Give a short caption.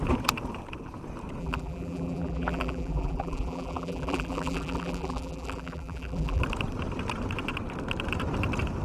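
Canyon Strive enduro mountain bike on Onza tyres ridden fast down a dirt and gravel trail: the tyres crunch and skid over loose ground while the bike rattles and clicks over bumps.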